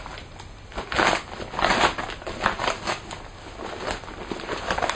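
Crinkly parcel packaging rustling and tearing in irregular bursts as a package is opened and unwrapped by hand. The loudest rip comes right at the start.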